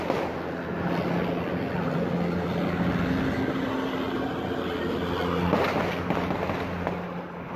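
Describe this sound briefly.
Gunshots.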